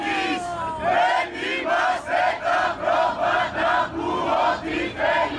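A crowd of protesters chanting a slogan in unison, loud and rhythmic at about three syllables a second.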